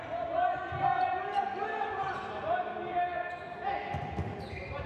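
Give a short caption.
Indoor futsal play in a large reverberant sports hall: the ball being kicked and bouncing on the hard court floor in repeated sharp thuds, with people shouting and calling almost continuously.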